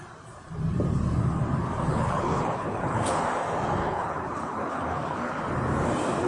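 Interior ride noise of a Yutong ZK6890HGQ city bus under way: its Yuchai YC4G200-50 engine and the road. A low rumble swells about half a second in and holds steady, and the broader road noise eases near the end.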